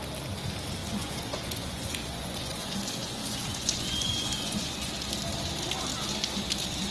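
Steady rain falling, an even hiss with scattered sharp drip taps. Two short high chirps, about three and a half seconds in and near the end.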